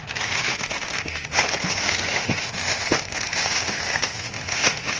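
Clear plastic toy packaging crinkling and rustling as a child's hand handles bagged toy trucks, with many small irregular crackles.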